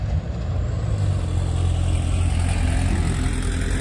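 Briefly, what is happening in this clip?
A heavy truck's diesel engine running steadily close by.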